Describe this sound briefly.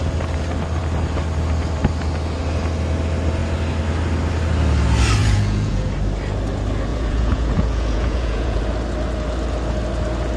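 Cab-over truck's engine running while driving, heard inside the cab with road and wind noise.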